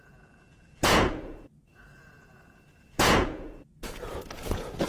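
Two blasts from a double-barrelled shotgun, about two seconds apart. Each is a sharp, loud bang that dies away in about half a second.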